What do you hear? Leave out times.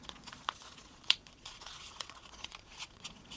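Origami paper crinkling and rustling under the fingers as it is folded and creased, in faint, irregular small crackles.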